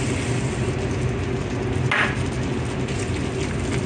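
Onions and carrots cooking gently in a stainless steel skillet just after a splash of water, a soft sizzle over a steady low hum. About two seconds in, one sharp clack of a utensil knocking against the pan.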